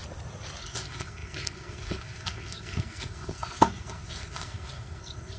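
Soft rustles and scattered light clicks of people moving in among perilla plants and starting to handle the leaves, with one sharper click about three and a half seconds in.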